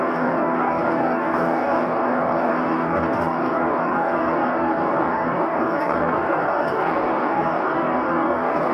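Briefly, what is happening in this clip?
Steady cabin noise of a Boeing 737-900: the hum of its CFM56-7B turbofan engines over an even rushing noise.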